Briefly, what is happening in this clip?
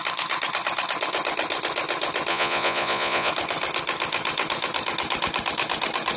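Model single-cylinder, air-cooled open-crank four-stroke engine of 24 mm bore and stroke running steadily, with a fast, even clatter of firing beats and valve gear.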